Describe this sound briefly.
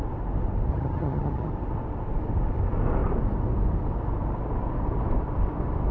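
Yamaha YBR 125G's single-cylinder four-stroke engine running as the motorcycle is ridden, heard through a helmet microphone along with a low wind rumble. The engine note holds mostly steady.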